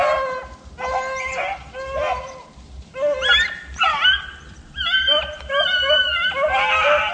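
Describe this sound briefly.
Hunting beagles baying as they run a rabbit: many overlapping barks and bawls.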